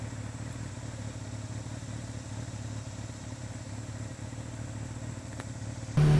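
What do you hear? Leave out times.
1982 Suzuki GS1100E air-cooled inline-four running under way, heard from the handlebars with wind noise. Its note sinks slowly.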